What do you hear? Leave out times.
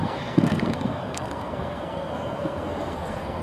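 Steady outdoor background noise of distant road traffic, with a few short faint clicks scattered through.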